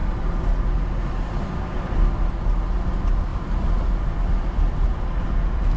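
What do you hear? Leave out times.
Steady road and engine rumble heard from inside a moving car on a wet road, with tyre hiss.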